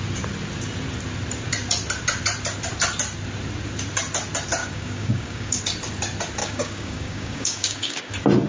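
Quick runs of sharp, wet mouth clicks and smacks at a baby monkey's milk-bottle feeding, about five a second, in short bursts, with a louder smack near the end. A low hum runs underneath.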